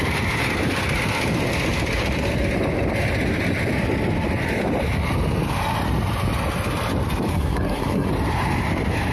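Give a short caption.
Small engine of a walk-behind paddy reaper running steadily while its cutter bar mows standing rice.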